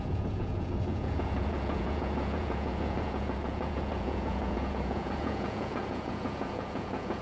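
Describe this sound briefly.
Caterpillar D6D crawler's diesel engine running steadily under load at about 1400 revs, pulling an eight-furrow plough, with steel track clatter.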